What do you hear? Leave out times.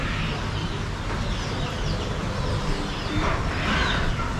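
Chickens calling.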